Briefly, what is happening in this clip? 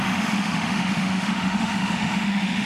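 Light turbine helicopters running close by with their rotors turning, a steady engine whine over the rotor noise.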